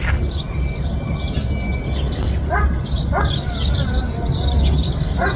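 Countryside ambience: many small birds chirping and twittering, with a few short pitched calls about three seconds in and again near the end, over a low steady rumble of wind.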